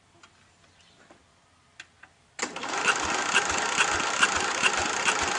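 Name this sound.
lawn mower starter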